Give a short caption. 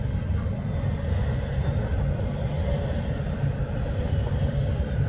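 Freight train of autorack and double-stack container cars rolling past, a steady loud rumble of steel wheels on rail.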